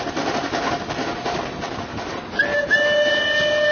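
Steam whistle of the 1883 Couillet tank locomotive FNM 200.05: a short toot about two and a half seconds in, then a longer steady blast, over the locomotive's running noise on the track.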